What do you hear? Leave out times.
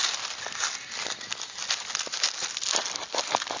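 Rustling handling noise in dry leaves.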